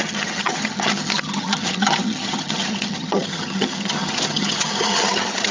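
Bamboo poles and a woven bamboo basket being handled in grass: irregular light knocks and clicks with rustling, over a steady low hum.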